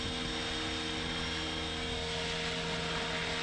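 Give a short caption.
Align T-Rex 500 XT electric RC helicopter in flight.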